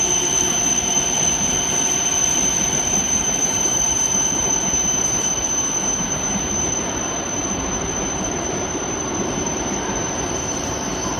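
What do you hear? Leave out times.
Hokuriku Shinkansen E7/W7-series bullet train pulling slowly into a platform to stop.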